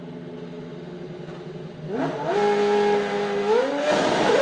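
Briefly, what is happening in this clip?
Formula Renault 3.5 V8 race engine idling steadily.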